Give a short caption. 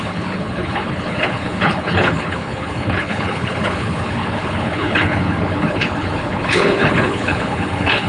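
Komatsu hydraulic excavator's diesel engine running steadily as its steel bucket digs and lifts earth and rock, with irregular clanks and scrapes of steel on stones. One sharp clank stands out late on.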